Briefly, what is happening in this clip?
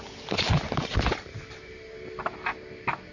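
Small plastic toys being handled and set down by hand.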